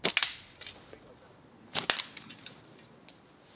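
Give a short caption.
Slingshots shot in turn.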